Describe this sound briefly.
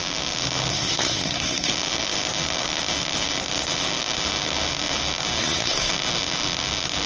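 MIG welder arc crackling and hissing steadily while welding a corner joint of a steel angle-iron frame.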